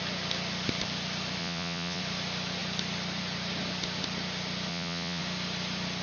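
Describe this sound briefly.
Steady outdoor background noise with a constant low hum under a hiss, and a few faint short clicks now and then.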